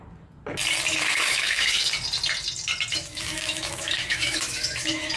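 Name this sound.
frying oil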